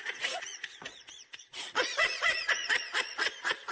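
High-pitched laughter in quick repeated bursts, breaking off briefly about one and a half seconds in, then picking up again.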